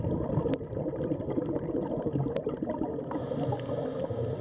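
Sea turtle grunting: a low, rough, gurgling sound that runs without a break and stops suddenly near the end, with two sharp clicks about two seconds apart.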